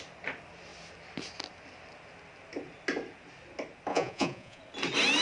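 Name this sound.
cordless drill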